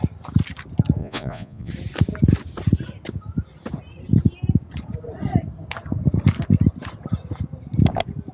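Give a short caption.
Footsteps on stone and rubble with camera handling knocks, a steady run of irregular steps and thumps.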